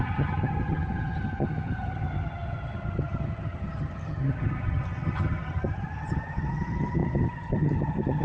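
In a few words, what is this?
siren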